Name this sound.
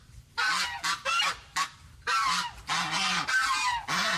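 goose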